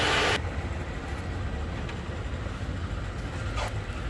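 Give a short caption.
GMC Denali engine idling, a steady low rumble.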